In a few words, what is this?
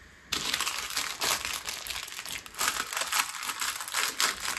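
plastic bag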